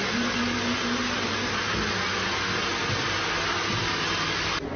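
Hair dryer blowing steadily, cutting off suddenly near the end.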